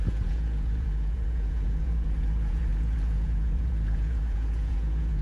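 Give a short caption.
A small boat's engine running steadily, heard as a loud, even low hum with a constant pitch.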